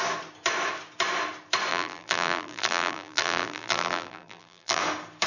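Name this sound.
hammer and chisel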